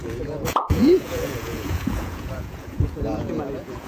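A person diving head-first from a boat into the sea: one splash as he hits the water about a second in, with voices of people on board around it.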